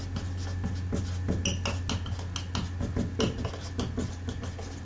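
Dry-erase marker writing on a whiteboard: an irregular run of short, quick strokes over a steady low hum.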